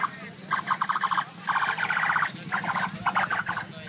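A trilling whistle blown in a series of short and longer blasts, over the steady low hum of motorcycle engines.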